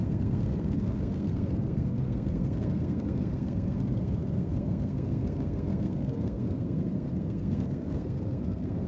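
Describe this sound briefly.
Airbus A321 jet engines running at takeoff thrust during the takeoff roll, heard from inside the passenger cabin as a loud, steady, deep roar.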